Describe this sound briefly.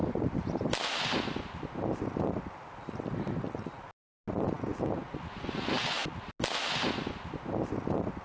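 Small rocket motor on a homemade toy car burning.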